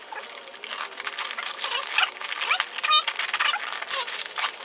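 Cutter knife scraping and slitting through the brown paper and packing tape of a parcel, with the paper wrapping crinkling and rustling as it is pulled apart, in a run of short scratches and crackles.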